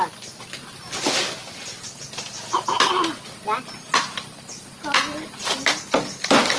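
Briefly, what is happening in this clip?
Fan-palm fronds being chopped from a tree: sharp chop strikes and the dry rustling of the big leaves as they come down, in several loud bursts.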